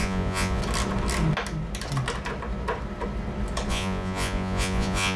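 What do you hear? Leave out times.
Torque-wrench ratchet clicking in quick runs as the cylinder head bolts of a 1988 Evinrude 55 hp commercial outboard are tightened down on a new head gasket.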